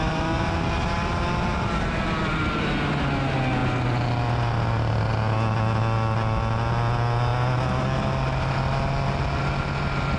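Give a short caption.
A 100cc two-stroke kart engine heard from onboard, revving up and dropping back several times as the kart accelerates and brakes.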